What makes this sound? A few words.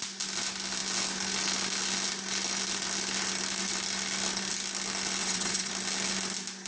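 welding arc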